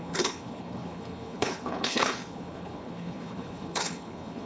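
A socket wrench tightening the ignition coil's mounting bolt on a small lawn mower engine: a few short metallic clicks and clinks, with a cluster of them just past one and a half seconds in.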